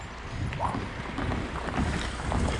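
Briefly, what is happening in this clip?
Wind buffeting the microphone in uneven low rumbles.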